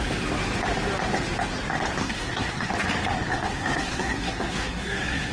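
Russian Railways passenger carriages rolling slowly past a platform, their wheels knocking irregularly over rail joints, with a brief high squeal near the end.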